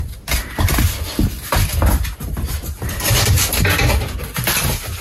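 Paws and claws of a red fox and a puppy pattering and scrabbling on a tile floor: quick irregular taps and soft thumps, loudest about three and a half seconds in.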